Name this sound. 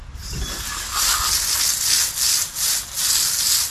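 garden hose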